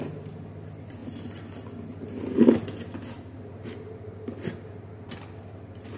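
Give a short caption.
Flowers and their stems being handled: irregular rustles and crinkles with light clicks.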